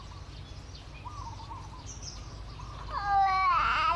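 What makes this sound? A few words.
vocal cry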